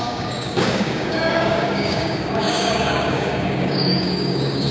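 Indoor volleyball game in a large hall: a few sharp ball hits over a steady din of players' voices, all echoing.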